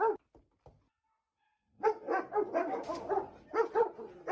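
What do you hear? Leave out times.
Large kennel dog barking, worked up at another dog it quarrels with daily: a single bark.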